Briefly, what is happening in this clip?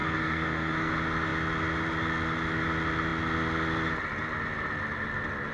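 Yamaha RXZ's two-stroke single-cylinder engine running at steady revs while being ridden.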